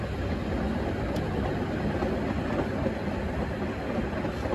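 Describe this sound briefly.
Metre-gauge train running steadily, heard from on board.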